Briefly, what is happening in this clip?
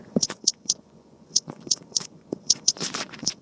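Quick, irregular clicks of typing and tapping on a smartphone's on-screen keyboard, in runs with short pauses, with a few soft low thumps between.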